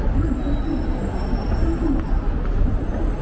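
Steady city street traffic noise with a low rumble, a bus among the traffic, and a murmur of crowd voices. A faint thin high whine runs through the middle of it.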